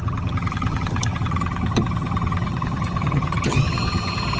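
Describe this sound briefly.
Evinrude E-TEC 130 two-stroke outboard idling.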